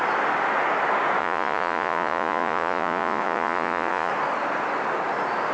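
Distant Boeing 747-400 freighter's four jet engines at takeoff power, a steady rush of noise as the jet begins its takeoff roll.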